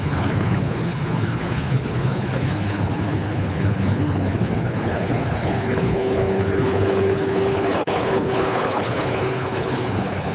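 Unmuffled demolition derby car engines running loudly in a steady rumble. About halfway through a steady whining tone joins in and holds, and a single sharp knock sounds near the end.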